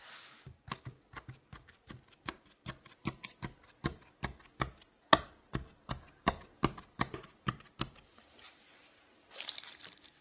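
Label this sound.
baking paper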